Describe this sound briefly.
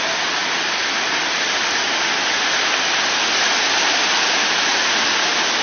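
Surf breaking on the shore.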